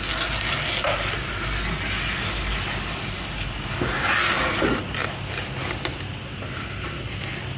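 Cutting wire drawn through soft terracotta clay under the foot of a large bowl on a potter's wheel, a faint wet scraping. There is a sharp click about a second in and a louder scrape about four seconds in.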